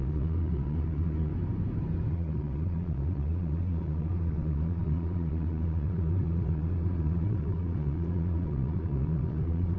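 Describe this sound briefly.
A car driving at speed.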